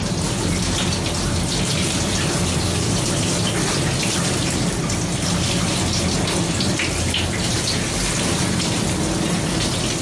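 Handheld shower sprayer running steadily, water spraying through a dog's wet coat and into a stainless steel grooming tub as the shampoo is rinsed out.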